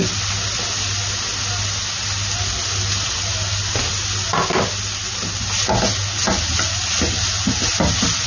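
Ground meat sizzling steadily in a nonstick frying pan as a knob of butter melts into it. From about halfway, a wooden spatula stirs it, with sharp clicks and scrapes against the pan.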